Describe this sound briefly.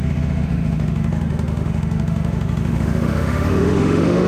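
Harley-Davidson Sportster Roadster's air-cooled V-twin, bored out to 1275cc with a Hammer Performance kit and running through a Cobra exhaust, loping at low revs for most of the time.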